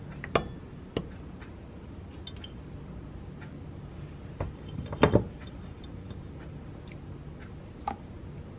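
Sparse light clicks and knocks of tableware being handled on a kitchen counter: a stemmed glass and a ceramic plate, as a cookie is broken apart and set on the plate. The loudest are two quick knocks a little past halfway. A faint steady low hum runs underneath.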